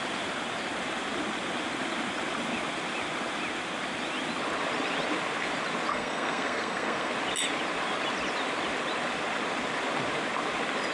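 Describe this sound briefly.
Shallow river running over rocks, a steady rush of water that shifts in level a couple of times. A few sharp clicks stand out over it.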